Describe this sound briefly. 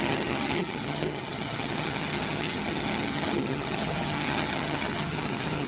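Diesel light trucks driving slowly past at close range in a queue, engines running with a steady rumble, and scattered knocks as the wheels roll over the ramp.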